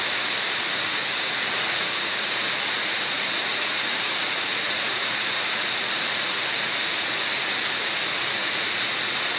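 Steady, even background hiss of a voice-recording microphone, with a higher-pitched band in it and no other sound.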